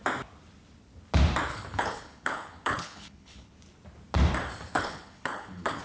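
Table tennis rally: the plastic ball clicking sharply off the rubber-faced bats and bouncing on the table, about a dozen quick hits with a pause of about a second near the start.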